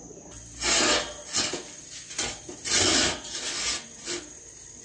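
Repeated scraping strokes along a metal tent-frame tube, about seven uneven strokes of differing length, the loudest about a second and three seconds in.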